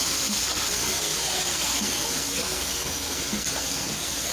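Beef broth pouring from a carton into a hot pan of cube steaks, onions and bell peppers: a steady splashing pour over the pan's sizzle, with one light click about three and a half seconds in.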